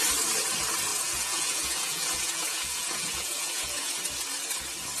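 Cut okra and drumstick pieces sizzling in hot coconut oil as they are stirred with a wooden spatula, with irregular low knocks under the steady hiss.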